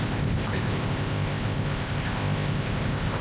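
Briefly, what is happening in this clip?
Steady outdoor background rumble, even in level, with nothing standing out above it.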